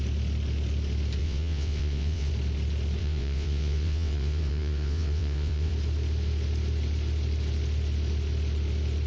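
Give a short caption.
Tractor-driven barley thresher running at a steady speed: a strong low engine hum under the noise of the threshing drum and fan, loud and unchanging.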